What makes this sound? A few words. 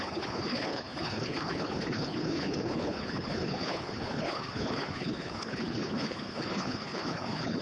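seabird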